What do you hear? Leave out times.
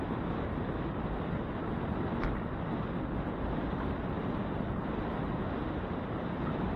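Wind buffeting a handlebar-mounted camera's microphone on a moving bicycle, with road noise from the tyres. It is a steady rushing noise, broken by a couple of short knocks.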